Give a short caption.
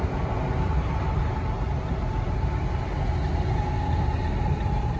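Steady road noise inside a delivery van's cab cruising at highway speed: a continuous rush of tyre and wind noise over a low engine drone.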